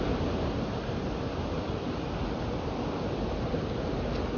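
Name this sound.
stream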